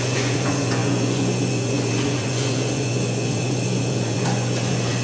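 Steady low electrical hum with a faint hiss, and a few faint light clicks.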